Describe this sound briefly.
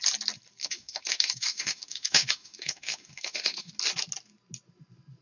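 A foil trading-card pack being torn open and its wrapper crinkled in the hands.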